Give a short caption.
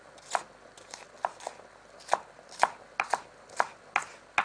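Chef's knife chopping green bell pepper on a wooden cutting board.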